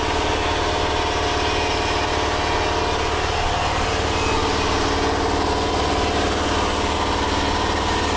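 A steady engine hum, like an engine idling, unchanging in pitch, with two faint knocks about three and a half and four and a half seconds in.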